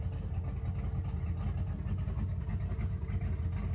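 Twin-turbo 383 stroker V8 of a 1955 Chevrolet 3100 pickup idling with a steady, pulsing low rumble, a faint steady whine over it.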